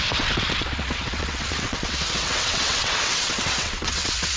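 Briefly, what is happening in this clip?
Wind buffeting the camera microphone over a steady hiss of skis sliding on snow.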